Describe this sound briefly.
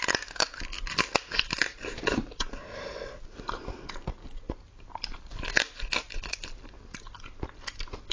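Close-up eating sounds of a crab being bitten and chewed: its shell and legs crack in many sharp, irregular crunches, with chewing in between.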